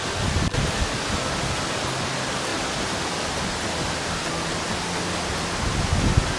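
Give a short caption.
Tall waterfall falling into its plunge pool, a steady, even rush of water, with the stream running over rocks close by.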